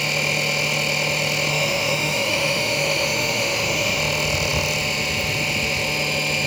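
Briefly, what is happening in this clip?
Micro lathe's small electric motor running steadily as it spins a wooden dowel.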